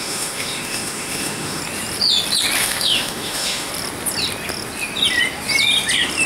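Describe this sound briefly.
Forest ambience: a steady high-pitched insect drone under a long run of quick, repeated chirping notes from a bird.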